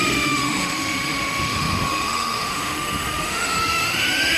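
Motor of a 3D-printed radio-controlled speed boat whining steadily as the boat runs across the water; the whine dips slightly in pitch early and then rises over the last second or so as it speeds up.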